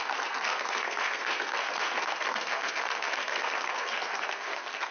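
Audience applauding: a dense clatter of many hands clapping, fading out near the end.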